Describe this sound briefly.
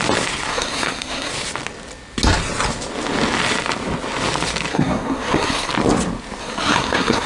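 Hands crushing and crumbling dyed gym chalk powder and lumps: a continuous run of dry, gritty crunching and crackling.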